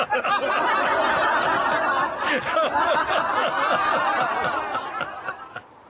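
A crowd of people laughing together, many overlapping laughs that die away and fade out near the end.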